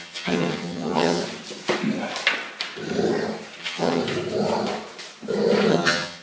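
Two Neapolitan mastiffs growling as they play tug of war with a toy, in repeated rough bouts about a second long with short breaks between them.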